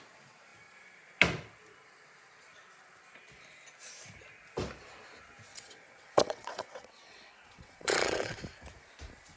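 A wooden kitchen cabinet door shut hard about one and a half seconds in. Two more knocks follow, at about five seconds and six and a half seconds, as someone climbs down off the counter, then a short rustle of the phone being picked up and handled close to the microphone near the end.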